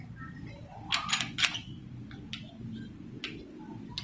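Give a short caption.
Irregular small metallic clicks and scrapes of a coaxial cable plug being turned by hand onto the brass connector at the base of a Ringo 27 MHz antenna.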